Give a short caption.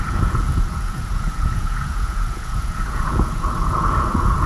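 Wind buffeting the camera microphone in uneven gusts, with occasional sharp thumps. A faint steady high hum runs underneath.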